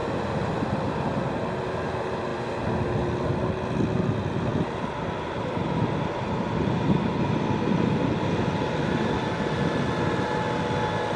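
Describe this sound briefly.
Kubota M6040 tractor's four-cylinder diesel engine running under load as it drags a rotary tiller through wet paddy mud.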